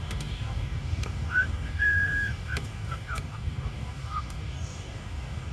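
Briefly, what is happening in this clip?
Whistling.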